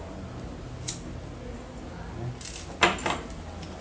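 Small metal gear clinking and clacking as a survival kit pouch is handled: a sharp click at the start, another about a second in, then a quick run of clinks with a brief metallic ring about three seconds in.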